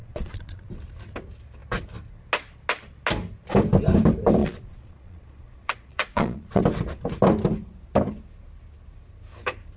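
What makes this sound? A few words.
power tool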